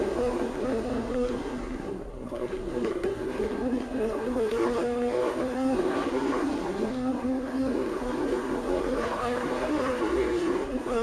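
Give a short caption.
Porsche 911SC's air-cooled flat-six engine at racing speed, heard from on board the car.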